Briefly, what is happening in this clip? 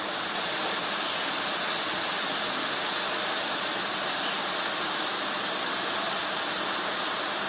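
Waterfall rushing.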